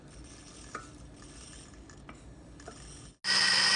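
A few faint clicks and knocks of a glass blender jar being handled, then, near the end, an electric mixer grinder starts abruptly and runs loud and steady with a high whine, grinding dry-roasted split moong dal into a coarse powder.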